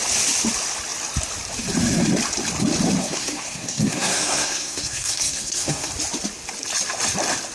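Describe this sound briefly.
Asian elephant wallowing and rolling in a muddy pool, churning thick mud water with continuous sloshing and splashing.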